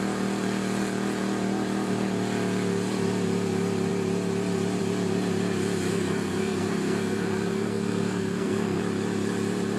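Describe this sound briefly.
Pickup truck engine running hard at high revs as the truck on 44-inch mud tires spins its wheels through deep mud.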